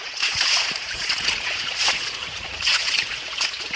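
A shallow stream running over rocks, a steady rushing hiss. Short knocks at irregular intervals that fit footsteps on the rocky path.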